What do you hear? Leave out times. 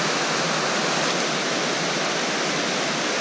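Steady rush of flowing river water, an even hiss.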